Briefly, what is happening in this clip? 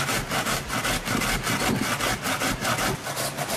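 An onion being grated on a metal box grater.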